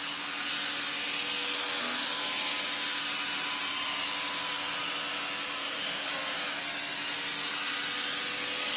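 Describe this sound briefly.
Janilink carpet steam cleaner's vacuum motor running steadily as its hand tool extracts water from carpet: a loud hiss of suction over a steady hum, with a whistling tone that wavers in pitch as the tool moves over the carpet.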